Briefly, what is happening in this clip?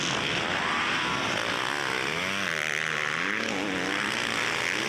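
Several motocross dirt bikes running on a track, their engines repeatedly revving up and dropping back through the gears.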